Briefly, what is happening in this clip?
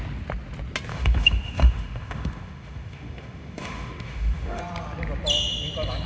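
Badminton play on a sports-hall court: sharp racket strikes on the shuttlecock at irregular intervals, with shoe squeaks and footfalls on the wooden floor. People talk in the background.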